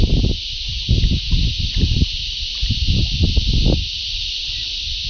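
Steady high-pitched buzzing of insects from the riverbank trees. In the first four seconds a run of irregular low thumps and rumbles sits underneath it, then stops.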